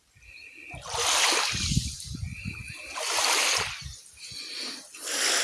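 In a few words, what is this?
sea waves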